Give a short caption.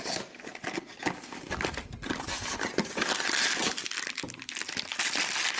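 A cardboard blind box being handled and opened, with sharp taps and rustles.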